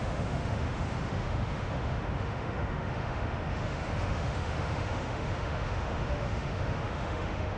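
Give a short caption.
Pacific Ocean surf crashing on a rocky shore, with foaming water surging and draining among the rocks.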